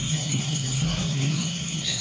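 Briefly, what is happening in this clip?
Crickets chirping steadily.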